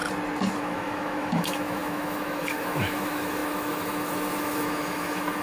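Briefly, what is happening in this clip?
Kitchen handling sounds: a few short, sharp clicks and taps.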